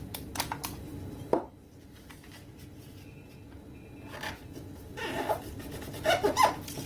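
Paper and card being handled at a table as a sticker is pressed and folded over a small paper card case: soft rustles and light taps, with one sharp click about one and a half seconds in and more rustling near the end.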